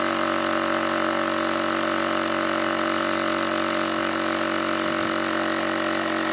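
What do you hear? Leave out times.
ThiEYE AirKit portable tyre inflator's compressor running steadily at an even pitch as it pumps air into a car tyre, which is being raised from 2.0 to a preset 2.1 bar.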